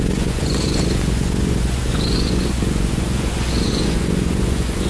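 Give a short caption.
A domestic cat purring steadily up close.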